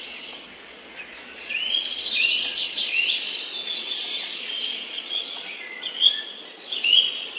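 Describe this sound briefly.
Songbirds chirping and singing, many short calls and quick trills one after another over a faint steady hiss.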